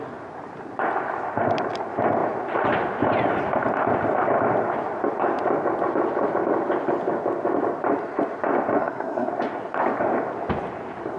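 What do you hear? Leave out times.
Gunfire in a firefight: irregular single shots and quick runs of shots, at varying loudness, with echo between the reports.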